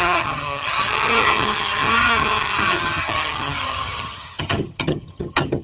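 A motorised woodworking power tool runs under load, its pitch dipping and rising as it cuts, and stops about two-thirds of the way in. A quick run of sharp hammer blows on wood follows.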